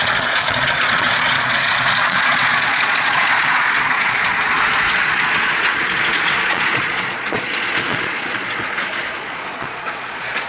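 H0-scale model train running on the layout's track: a steady rolling hiss with quick clicks of the wheels over rail joints, loudest about two seconds in and fading as it moves away.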